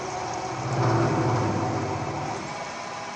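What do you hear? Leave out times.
CNC gantry drilling machine drilling a metal tube sheet.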